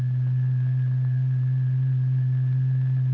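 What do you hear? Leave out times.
A strong, steady low tone driving the vibrating membrane, the note that throws the paste into spikes and eruptions. It holds without change, with fainter higher overtones and a thin high whistle above it.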